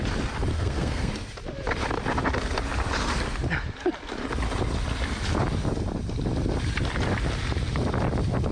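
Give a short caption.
Wind buffeting a mountain-bike camera's microphone while riding a trail, mixed with tyres crunching and the bike rattling over rough ground.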